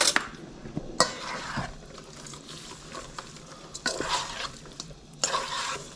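Thinly sliced beef being mixed in a bowl with its soy-sauce marinade: wet stirring strokes at uneven intervals, with a few light clicks.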